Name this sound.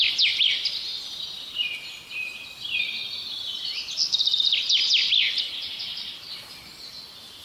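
bird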